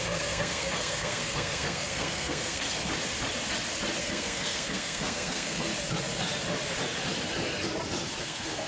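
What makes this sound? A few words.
steam locomotive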